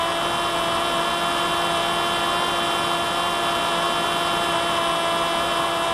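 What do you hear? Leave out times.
Electric motor and propeller of a C1 Chaser FPV flying wing in cruise, heard from the onboard camera.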